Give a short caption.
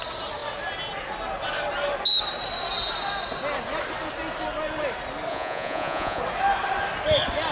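Crowd chatter in a large gym.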